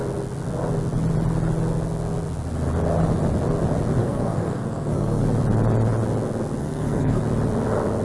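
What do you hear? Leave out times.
Steady drone of a Douglas Dakota's two radial piston engines heard inside the cabin in flight, swelling and easing a little in loudness.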